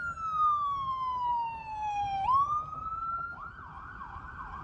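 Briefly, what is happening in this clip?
Emergency-vehicle sirens wailing, from an ambulance and a fire engine.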